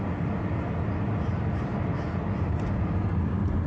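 Steady road and engine noise of a car driving slowly, heard from inside the cabin, mostly a low rumble.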